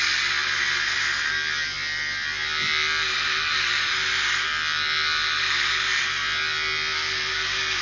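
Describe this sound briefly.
Electric hair clippers buzzing steadily during a haircut.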